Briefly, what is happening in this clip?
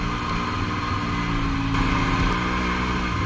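Yamaha YXZ 1000R side-by-side's three-cylinder engine running steadily on a dirt trail, its pitch shifting up and down.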